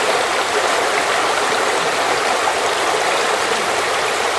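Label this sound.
stream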